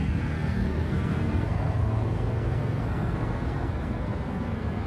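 Steady road traffic noise: car engines running with a low, even hum and tyre noise.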